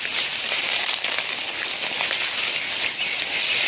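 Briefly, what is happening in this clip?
Dry leaves and twigs rustling and crackling, with many small irregular cracks, as someone moves through forest undergrowth.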